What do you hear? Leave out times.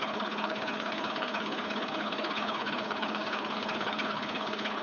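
Film projector running: a steady mechanical whir with a constant hum, the sound of the old film being projected.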